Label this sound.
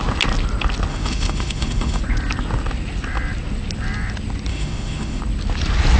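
animal call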